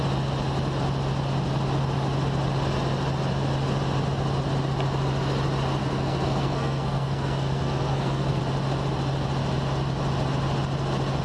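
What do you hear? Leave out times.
Light helicopter in cruising flight, heard inside the cabin.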